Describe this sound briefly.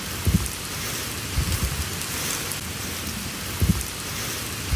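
Steady hiss of rain falling on and around a phone microphone.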